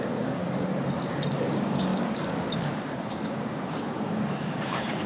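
Small dog's collar tags jingling faintly as it trots about, a cluster of light metallic clinks between about one and three seconds in.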